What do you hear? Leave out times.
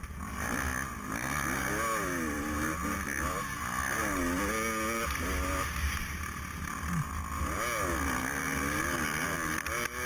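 Motocross dirt bike engine revving up and dropping back again and again as it is ridden hard around the track.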